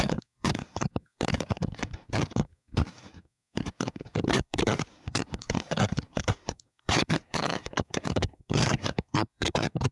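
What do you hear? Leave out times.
Close-up biting and chewing of a piece of baked terracotta clay pot: a rapid, irregular run of hard, gritty crunches, pausing briefly a few times.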